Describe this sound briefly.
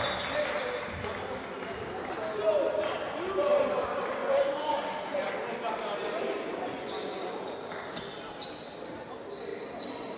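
Gymnasium game noise at a basketball game: many voices from players, benches and crowd echoing in the hall, with a basketball bouncing on the hardwood floor.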